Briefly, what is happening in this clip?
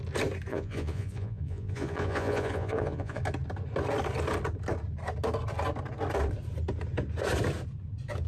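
Cardboard and plastic toy packaging being opened and handled: sharp taps and clicks as the box flap is opened.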